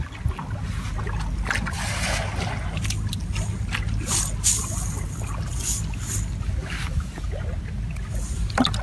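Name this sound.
mud squelching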